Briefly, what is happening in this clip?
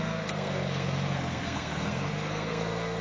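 Off-road Jeep's engine running under load, heard from inside the cabin, its pitch rising and falling as the driver works the throttle on a rough track.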